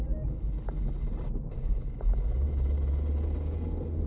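Car driving slowly on a rough unpaved road, heard from inside the cabin: a steady low rumble of engine and tyres with a few light knocks. A low engine drone grows steadier about halfway through.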